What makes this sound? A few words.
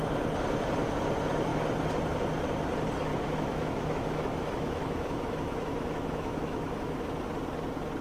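diesel locomotive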